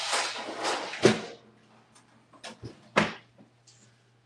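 Kitchen work sounds: a sudden burst of hissing noise lasting under two seconds, with two loud knocks, one about a second in and one about three seconds in.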